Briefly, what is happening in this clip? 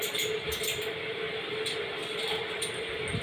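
Eating sounds: irregular wet clicks and smacks of chewing and handling food, over a steady low hum.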